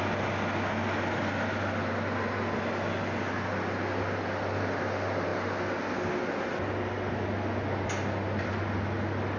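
Milk chiller's refrigeration unit running steadily, a low motor hum under an even mechanical rush of compressor and fan, while the unit, low on refrigerant, is being charged with gas. Two short clicks come a little past seven and a half seconds in.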